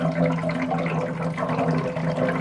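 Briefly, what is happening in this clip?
Water being poured into a repaired Yamaha XT500 steel fuel tank, a steady splashing fill, to leak-test freshly welded seams around the front mounts. A steady low hum runs underneath.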